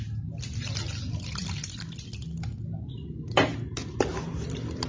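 Water poured from a glass into an aluminium pot of rice and chicken, splashing for about three seconds. Then a couple of sharp knocks, the loudest about three and a half seconds in.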